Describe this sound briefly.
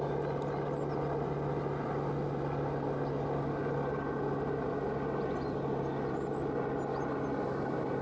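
Helicopter flying overhead, a steady rotor and engine drone.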